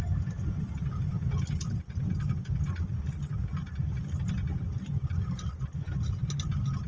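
Low, steady rumble of a vehicle engine running.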